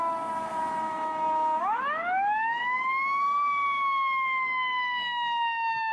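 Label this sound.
fire engine siren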